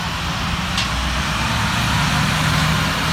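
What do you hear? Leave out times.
Outdoor ambience of road traffic.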